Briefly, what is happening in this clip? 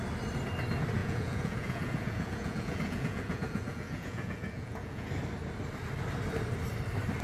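Norfolk Southern intermodal freight train passing at track speed: a steady, loud rumble of wheels on rail with clickety-clack over the rail joints.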